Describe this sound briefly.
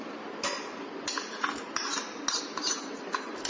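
A steel spoon clinking and scraping against a stainless steel pot while stirring thick milky rice kheer.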